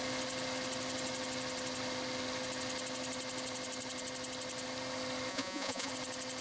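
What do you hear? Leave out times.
A few clicks and knocks as a tool holder is fitted to the quick-change toolpost.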